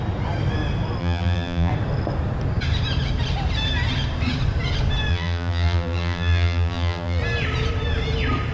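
A busy chorus of short, high, falling chirps from small animals, growing much denser about two and a half seconds in, over a steady low rumble.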